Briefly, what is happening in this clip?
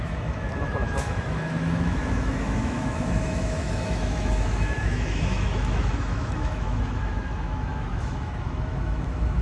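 City street traffic with cars passing.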